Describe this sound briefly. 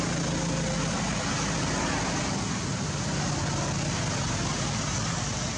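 Steady engine and traffic noise: a continuous low hum under an even hiss, unchanging throughout.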